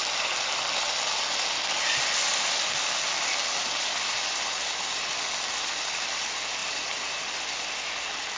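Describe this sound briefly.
Canned tuna frying in hot oil and garlic in a ceramic-coated frying pan.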